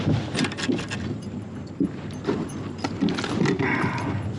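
Irregular light knocks and clicks, about eight spread over a few seconds, from handling a just-landed largemouth bass in the boat.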